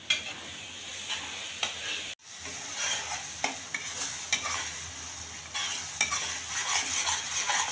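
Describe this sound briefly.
A spatula stirring and scraping a thick masala paste as it fries and sizzles in a pan.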